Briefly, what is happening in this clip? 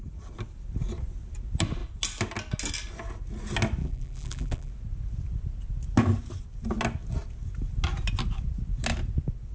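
Stihl chainsaw parts being handled on a workbench: irregular clicks, knocks and clatters of hard plastic and metal as the chain-brake hand guards and the saw body are picked up, turned and set down, over a steady low rumble.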